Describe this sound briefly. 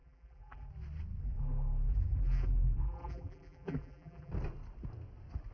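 A car engine labouring up a steep dirt hill.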